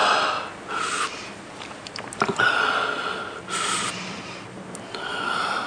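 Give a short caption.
A man breathing heavily: about five separate long breaths in and out.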